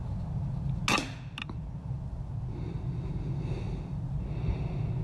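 A single shot from a BSA R12 CLX Pro .22 side-lever PCP air rifle, a sharp crack about a second in, followed by a much fainter click about half a second later.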